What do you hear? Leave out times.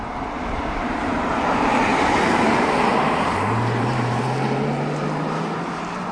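Mercedes-Benz CLS car driving past.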